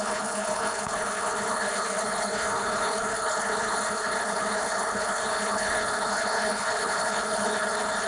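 ZLRC SG906 Pro quadcopter hovering, its brushless motors and propellers giving a steady hum of several unchanging tones. A single sharp click about a second in.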